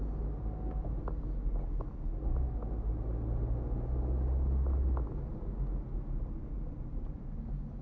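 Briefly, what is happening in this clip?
Car driving in slow city traffic, heard from inside the cabin: a steady low engine and tyre rumble.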